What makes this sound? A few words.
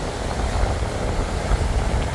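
wind and surf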